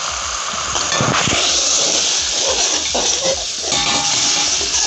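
Tomato-and-spice masala sizzling as it fries in a metal wok just after a splash of water, while a metal slotted spoon stirs and scrapes against the pan. The stirring and sizzling get louder from about a second in.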